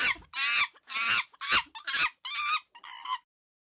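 A run of about seven short, loud, high-pitched animal calls in quick succession, roughly two a second, stopping about three and a half seconds in.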